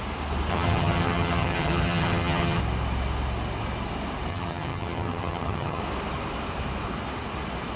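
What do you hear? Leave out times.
Man-made waterfall cascading over rocks, a steady rush of water.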